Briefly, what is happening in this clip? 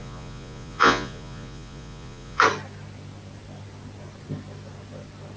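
Computer mouse clicks.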